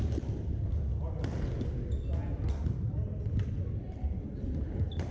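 Badminton rally: several sharp racket hits on the shuttlecock, roughly a second apart, over a steady rumble and the voices of players echoing around a large gymnasium.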